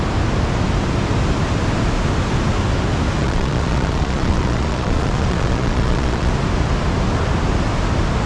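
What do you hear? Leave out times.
Steady, loud rushing of a flood-swollen mountain river in spate, its muddy water churning over boulders.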